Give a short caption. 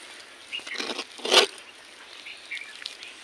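Metal spoon scooping and scraping thick steamed rice-flour dough in a steel pot.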